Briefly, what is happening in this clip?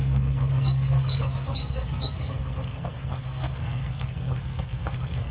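Shallow brook trickling, with water sloshing as a Labrador wades in it, and a few sharp clicks.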